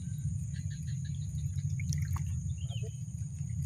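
Insects droning steadily at a high pitch over a low, steady rumble, with a few faint short chirps.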